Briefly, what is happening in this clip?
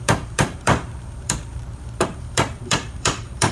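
A hammer striking the wood of an old cedar playset panel while accessory pieces are knocked loose.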